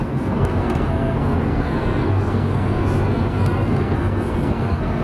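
Steady drone of a rented truck's engine and tyres at freeway speed, heard from inside the cab: a constant low hum over road noise.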